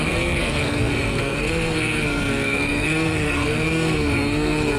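Several nitro glow engines on RC profile aerobatic planes running together in a hover, their pitches wavering up and down as the throttles are worked.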